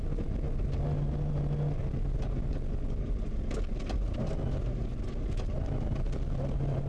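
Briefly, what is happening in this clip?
Loud in-car sound of a Toyota Corolla KE55 rally car at stage pace, its engine revving hard, the pitch climbing and dropping again and again with gear changes and lifts.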